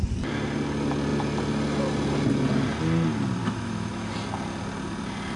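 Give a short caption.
StrikeMaster gas-powered ice auger, a small two-stroke engine, drilling through lake ice.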